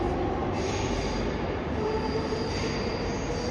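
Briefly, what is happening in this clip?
Madrid Metro electric trains in a station.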